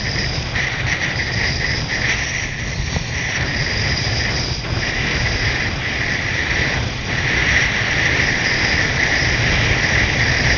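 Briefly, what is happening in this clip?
Steady rush of wake water and wind at speed, over a low drone with a steady high whine.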